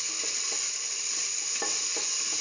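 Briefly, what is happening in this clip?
Chopped onion and garlic sizzling steadily in hot oil in a steel pan.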